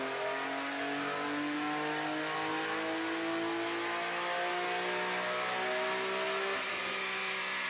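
BMW E46 M3's S54 straight-six at full throttle on a chassis dyno, breathing through a Supersprint exhaust with stepped headers and metallic race cats. The engine note rises steadily as the revs climb from about 5,000 to about 7,600 rpm.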